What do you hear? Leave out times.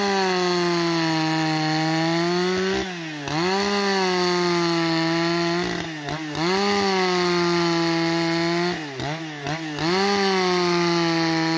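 Husqvarna 281 XP two-stroke chainsaw ripping lengthwise along a log at full throttle.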